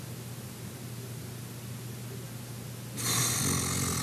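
A steady low hum, then about three seconds in a loud rush of breath as a man blows out hard close to the microphone, cheeks puffed.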